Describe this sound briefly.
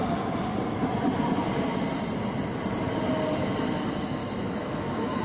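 A Southeastern Class 395 'Javelin' electric multiple unit running along the platform.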